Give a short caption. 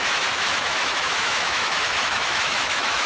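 Steady, even hiss of rushing air in a car cabin, with no engine rumble beneath it.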